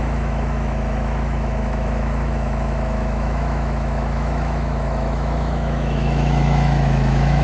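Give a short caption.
Ditch Witch walk-behind trencher's small gasoline engine running steadily as its digging chain cuts a trench through the pasture soil.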